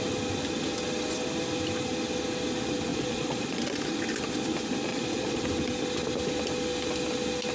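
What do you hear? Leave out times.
Scattered clicks and knocks from materials being handled and moved around a workshop, over a steady electrical hum.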